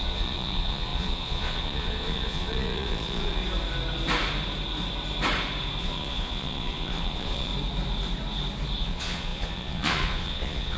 cologne, south, severinsstr, capuccino zubereitung
soundmap koeln/ nrw
capuccino zubereitung beim feinkost italiener auf der severinsstr
28 May 2008